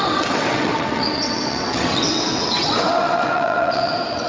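Badminton rally in an echoing sports hall: a racket strikes the shuttlecock with a sharp crack about half a second in, followed by several short squeaks of sneakers on the court floor, over a background of voices.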